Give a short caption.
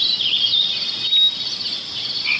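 Chorus of small frogs calling: dense high-pitched chirping and trilling with short regular calls beneath.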